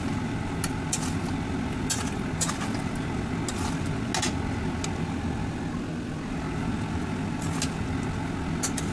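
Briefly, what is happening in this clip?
Spatula scraping and knocking against a metal kadai as thick chicken kosha is stirred: scattered sharp clicks over a steady low rumble.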